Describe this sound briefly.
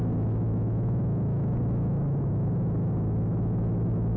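Loud off-road truck engine running steadily.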